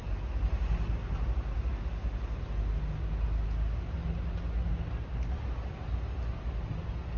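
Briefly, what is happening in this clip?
Steady low outdoor rumble.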